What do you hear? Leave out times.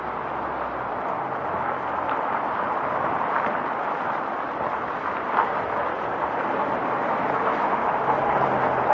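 Street ambience heard on foot.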